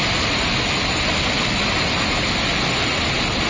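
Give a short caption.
Floodwater rushing through the open spillway gates of a dam and churning below them: a loud, steady, unbroken rush of water.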